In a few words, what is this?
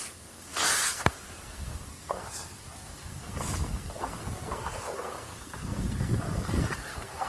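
paddle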